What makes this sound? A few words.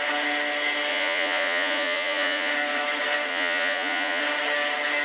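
belt grinder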